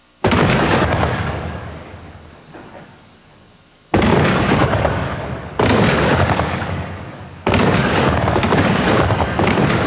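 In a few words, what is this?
boom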